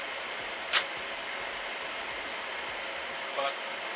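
Steady rushing of server and cooling fans running in a rack room. A single sharp click about a second in, as a plastic cover is set into place inside the open server.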